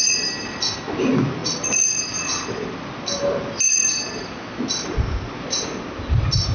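Altar bells rung several times at the elevation of the host, each stroke ringing briefly. In the second half, a swung thurible takes over with metallic chain clinks and knocks about once a second.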